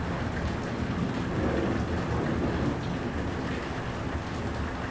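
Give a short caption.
Heavy rain falling steadily during a thunderstorm.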